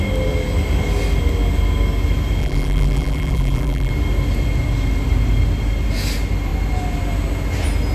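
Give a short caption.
Inside a Kawasaki–CRRC C151A metro train braking into a station.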